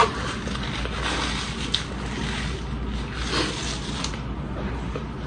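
Close-up chewing of a burger, with soft rustling and crinkling of its paper wrapper and a paper napkin.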